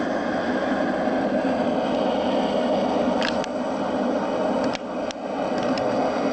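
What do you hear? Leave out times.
MAP gas torch burning steadily into a small can forge, a constant rushing hiss.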